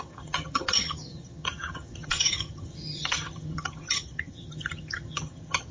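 A metal spoon stirring custard powder into milk in a ceramic bowl, clinking and scraping against the bowl in quick, irregular strokes.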